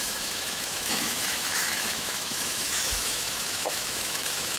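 Chicken thighs basted with barbecue sauce sizzling over hot coals on a Weber charcoal kettle grill, a steady hiss with a few faint crackles. A short sharp click comes about four seconds in.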